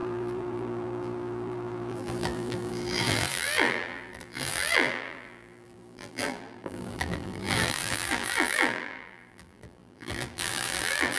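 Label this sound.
impact wrench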